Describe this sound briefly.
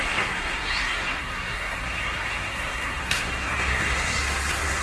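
Outdoor background: a steady low rumble with a few short faint chirps and occasional clicks.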